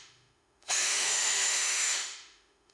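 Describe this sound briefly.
Bauer 20V cordless drill with a titanium-coated twist bit, plunge-drilling into a solid oak block.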